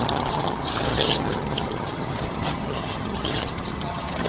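Masking tape being peeled off painted steel bodywork, a faint, soft crackling.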